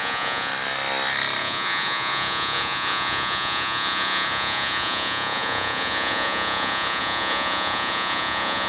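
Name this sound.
impact driver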